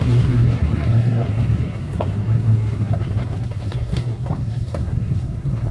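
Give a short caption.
Wooden paddle turning and folding thick banku corn dough in an aluminium pot, giving scattered soft sticky slaps and clicks over a low steady hum.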